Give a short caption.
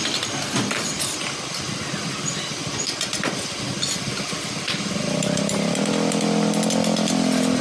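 Bricklaying by hand: steel trowels tapping and scraping and bricks clinking and knocking as they are handled and set into mortar, heard as scattered sharp knocks and clinks.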